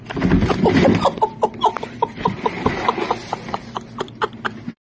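A voice making a rapid run of short, evenly spaced sounds, about four a second, that cuts off abruptly near the end.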